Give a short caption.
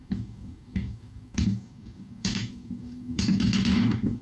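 Irregular plastic clicks, taps and handling noise from a 3D-printed magwell being fitted to an airsoft Glock frame and fixed with a small Allen key and screw. A few louder scraping bursts stand out.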